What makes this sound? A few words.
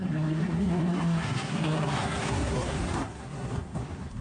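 pickup truck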